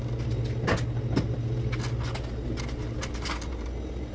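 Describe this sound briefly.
Household handling sounds while tidying a bedroom: scattered knocks and bumps of things being picked up and set down.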